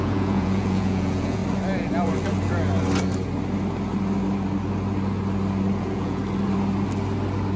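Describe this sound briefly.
John Deere X300 lawn tractor's Kawasaki engine running steadily under load as the tractor drives on its pedal-controlled drive.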